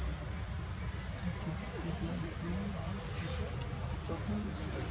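Steady, high-pitched drone of insects, an unbroken single tone that holds level throughout.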